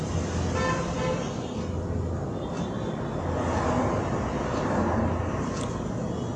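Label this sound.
traffic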